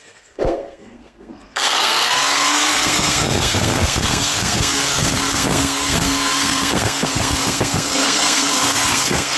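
A single knock, then about two seconds in an angle grinder with a sanding disc starts abruptly and runs steadily, sanding rust off a pedestal fan's metal base.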